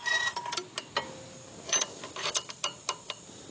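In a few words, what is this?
engine parts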